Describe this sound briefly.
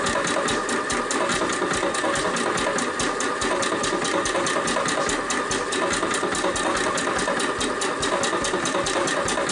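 Singer Confidence computerized sewing machine stitching a decorative stitch (stitch 71) through fabric: a steady motor hum under rapid, even needle strokes.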